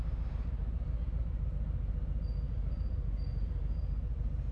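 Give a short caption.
Motorcycle engine running steadily at low speed in slow stop-and-go traffic, heard from the rider's seat, with a deep pulsing note.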